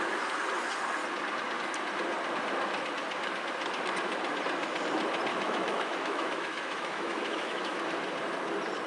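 5-inch gauge live steam locomotive, modelled on a Sandy River & Rangeley Lakes engine, hauling freight cars along the track, heard from a car of the same train: a steady rolling rush of wheels on rail with faint, rapid ticks.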